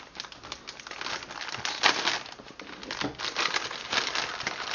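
Plastic packaging crinkling irregularly as a hand rummages through a clear bag of individually wrapped snacks.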